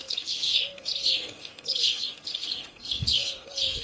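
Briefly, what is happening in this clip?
House sparrows chirping in a fast, unbroken stream of short, high chirps.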